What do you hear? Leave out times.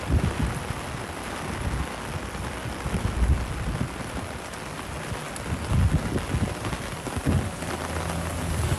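Steady rain falling on a city street, an even hiss.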